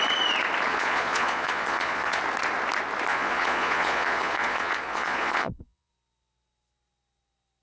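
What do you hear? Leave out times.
Audience applauding, many hands clapping.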